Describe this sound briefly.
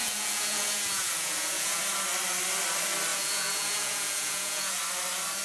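Hexacopter's six brushless motors and 11x5-inch propellers running as it hovers low. It makes a steady, loud buzz whose pitch keeps wavering up and down as the motor speeds shift to hold position.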